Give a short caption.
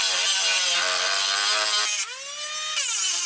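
Handheld rotary tool (Dremel-type) running with its abrasive bit grinding along a crack in a plastic moped fairing, a steady high whine over a gritty hiss.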